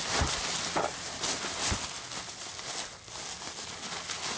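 Bubble wrap being handled and pulled open, a continuous plastic crinkling and rustling with a few sharper crackles in the first two seconds.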